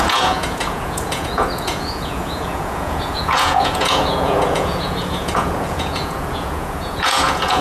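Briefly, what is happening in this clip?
Hydraulic bottle jack on a shop press being pumped by hand.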